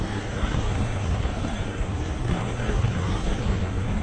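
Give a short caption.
Cagiva Navigator motorcycle's V-twin engine running steadily at road speed, with wind rushing over the microphone.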